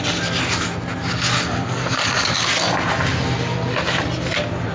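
Sheets of paper being handled and moved: a soft rustle about two seconds in, with a few scattered light clicks and taps, over a faint low hum.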